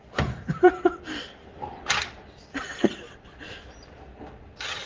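Scattered knocks and handling noise from tools working in a truck's engine bay, with one sharp knock about two seconds in and a smaller one about a second later, and brief faint voices near the start.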